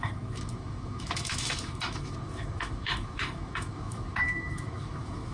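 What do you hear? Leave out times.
Wooden spoon stirring cooked rice in a bowl, with light irregular clicks and taps as the spoon knocks against the bowl.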